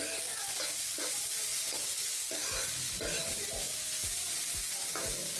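Boiled sweet corn kernels and onion sizzling lightly in a frying pan while a steel ladle stirs them, scraping across the pan about every half second.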